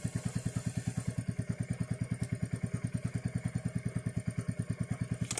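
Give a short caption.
Motorcycle engine idling in gear with a fast, even exhaust beat, turning the rear wheel and drive chain.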